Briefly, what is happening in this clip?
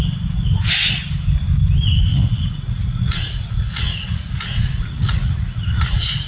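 Outdoor ambience: a steady low rumble under scattered short clicks and a few brief high chirps that rise and fall in pitch.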